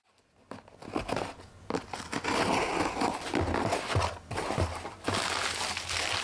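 A small cardboard shipping box being opened by hand, starting about half a second in: flaps pried up and pulled open, with cardboard rustling, scraping and crackling and many sharp little clicks.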